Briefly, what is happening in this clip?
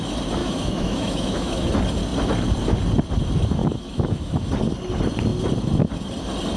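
Narrow-gauge heritage railway carriage running along the line: a steady rumble of wheels on track, with clicks over the rail joints and a thin, high wheel squeal over it.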